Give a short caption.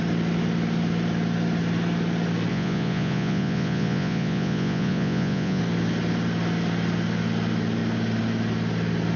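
Floatplane's piston engine and propeller at takeoff power, a loud steady drone with rushing noise, heard from inside the cabin.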